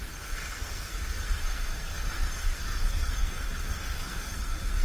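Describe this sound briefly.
Skis sliding on groomed snow with a steady hiss.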